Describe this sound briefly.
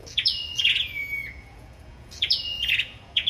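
Caged small songbirds of the kind called sâu đầu đỏ in Vietnam, singing in a contest.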